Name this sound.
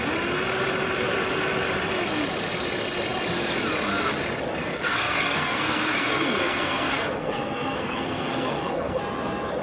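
RC model motor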